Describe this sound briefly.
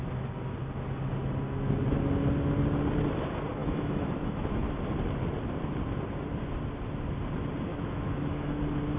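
Motorcycle engine heard from on the bike as it accelerates on the open road.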